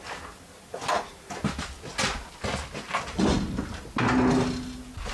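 Several separate knocks and thuds of handling work: a plastic bucket and sawn log rounds being moved on a sawdust-covered floor. The loudest is a heavy thud just after three and a half seconds in, followed by a brief low hum.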